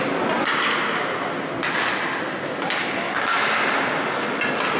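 Ice hockey sticks clacking sharply against the ice and puck, about six times, as youth players contest a faceoff and skate after the puck, over the steady echoing background noise of the ice rink. There is a scraping hiss of skates on ice partway through.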